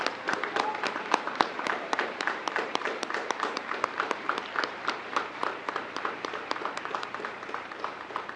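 Audience applauding with dense hand-clapping that thins out and dies away near the end.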